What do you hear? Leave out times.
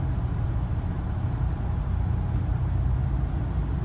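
Steady low road rumble inside a moving car's cabin: tyre and engine noise while driving.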